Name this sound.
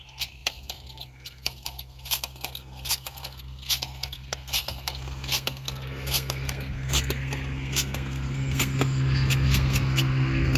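footsteps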